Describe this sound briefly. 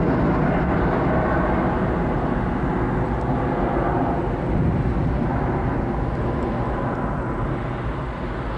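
Twin Rolls-Royce Trent engines of a Boeing 777 at climb power just after takeoff: a loud, steady jet noise with whining fan tones that glide down in pitch as the airliner passes.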